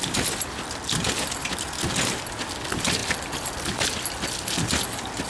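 A person bouncing on a wet trampoline: the mat thuds and splashes with each landing, about once a second, seven times in a steady rhythm. A steady hiss of rain runs underneath.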